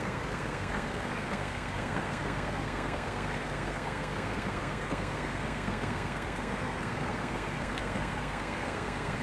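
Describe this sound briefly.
Rain falling steadily, a continuous even hiss with an occasional faint drop tick.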